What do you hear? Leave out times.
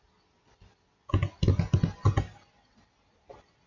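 Typing on a computer keyboard.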